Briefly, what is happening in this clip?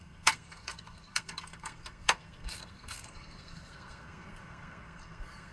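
Scattered clicks and taps from hands fitting a voltage regulator and its small bolts into a lawn tractor's wiring.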